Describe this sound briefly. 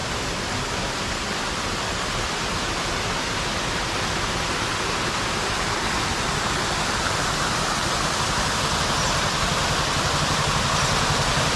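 Rushing water from a small roadside waterfall and the stream it feeds.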